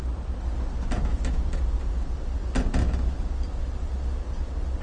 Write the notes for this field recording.
inside of a cabin of a huge spider like construction crane - winds, rustling of leaves, cables, birds